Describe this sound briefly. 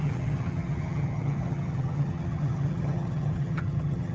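Bell 47 helicopters' piston engines and rotors running in a steady low drone.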